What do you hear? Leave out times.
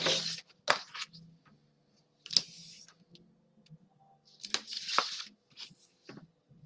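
Double-sided score tape being pulled off its roll and pressed down along the edge of chipboard: several short rasping peels.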